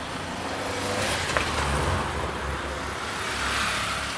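A car passing close by in street traffic, its engine and tyre noise rising to a peak about two seconds in and then fading.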